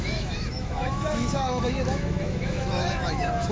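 People talking at close range over a steady low rumble.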